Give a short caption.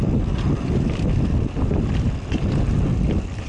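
Wind buffeting the microphone and mountain-bike tyres rumbling over a packed-dirt trail at speed, with scattered small clicks and rattles.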